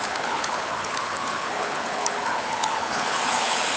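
Steady rushing noise of wind and water across an open tidal river, with faint drawn-out calls from a distant flock of birds and scattered light ticks.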